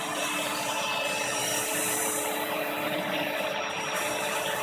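A ShopBot CNC router's spindle running while its bit mills gingerbread, together with a vacuum cleaner running to power the vacuum hold-down table. The result is a steady drone with a couple of steady tones.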